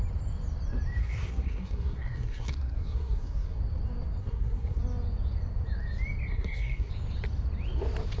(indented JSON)
{
  "title": "Piramida, Maribor - solstice meadow",
  "date": "2013-06-21 05:08:00",
  "description": "early morning annual summer solstice variation of ”aleatory leaf novel”",
  "latitude": "46.57",
  "longitude": "15.65",
  "altitude": "385",
  "timezone": "Europe/Ljubljana"
}